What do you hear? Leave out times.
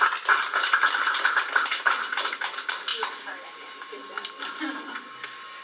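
Small audience applauding after a snare drum solo.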